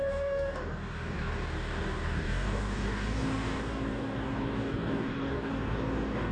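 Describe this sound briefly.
Caterpillar backhoe loader's diesel engine running as the front loader bucket is worked, its speed stepping up and down several times with load. A few short higher tones come and go over the engine.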